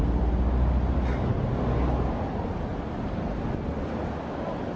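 Mercedes-Benz G550's V8 engine running at low revs as the SUV crawls down a steep ramp; the low engine tone eases off about halfway through.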